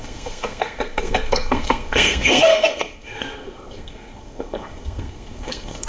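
Two people drinking from aluminium cans of zero-calorie soda: a run of small clicks from handling the cans, a louder clatter about two and a half seconds in, then gulping and swallowing, with a short vocal 'ah' near the end.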